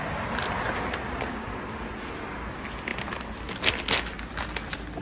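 Soft plastic baby-wipes packet crinkling as it is handled, with a cluster of sharp crackles about three and a half seconds in.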